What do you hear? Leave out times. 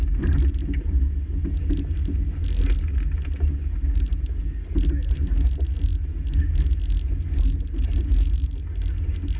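4WD driving over a rocky dirt track, heard from outside the vehicle: a steady low rumble and engine hum, with frequent short clicks and crunches of loose stones under the tyres.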